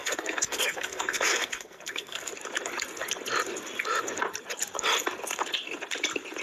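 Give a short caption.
Close-miked eating sounds: a man chewing and biting mouthfuls of mutton curry and rice eaten by hand, a dense, continuous run of mouth clicks and crackles.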